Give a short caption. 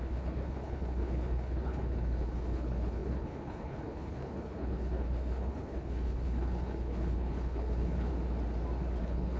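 Caterpillar 320B excavator's diesel engine running under load.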